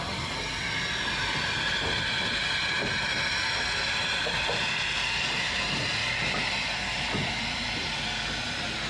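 Passenger coaches hauled by a small saddle-tank steam locomotive rolling slowly past, the wheels squealing on the rails in wavering high tones, with a few knocks from the wheels over rail joints.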